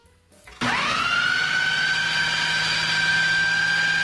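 Ninja countertop blender switched on about a second in, its motor whine rising quickly to a steady high pitch as it blends the sauce ingredients.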